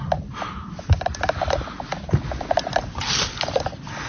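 A hiker's footsteps on a mountain trail: uneven crunching and scuffing steps with small clicks, a couple of dull footfalls, and a longer crunch near the end.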